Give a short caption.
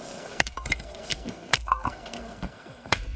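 Irregular sharp knocks and clicks over a low rumble.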